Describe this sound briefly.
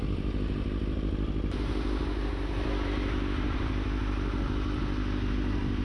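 2005 Suzuki GSX-R600's inline-four engine.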